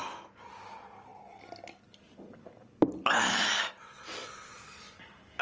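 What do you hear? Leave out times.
A man blowing hard breaths out through his open mouth in three loud breathy gusts, reacting to the burning heat of very spicy noodles.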